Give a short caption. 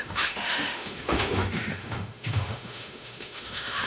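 Kitchen tap running into a stainless steel sink, the water splashing over hands held under the stream, with occasional knocks.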